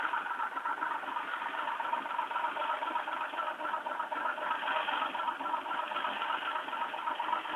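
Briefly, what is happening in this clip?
RABA truck's diesel engine idling steadily, with a fast, even pulse.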